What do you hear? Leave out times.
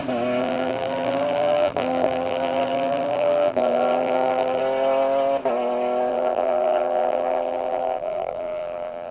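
Rally car's engine approaching.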